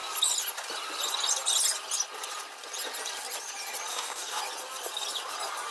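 Aluminium foil crinkling and rustling as hands press and smooth it onto a glued cardboard ring, an irregular faint crackle that is loudest in the first two seconds.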